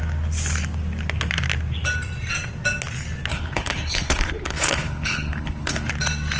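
Plastic 3x3 Rubik's cubes being handled and turned by hand: quick, irregular clicks and clacks of the layers turning and the cubes knocking together, over a steady low hum.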